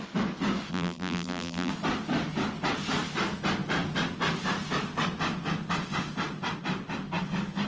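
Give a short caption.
Steam locomotive pulling away, its exhaust chuffing in sharp, hissing beats that quicken as it gathers speed.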